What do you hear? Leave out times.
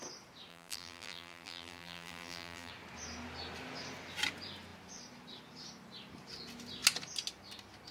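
Scattered sharp clicks and knocks of hands handling engine parts.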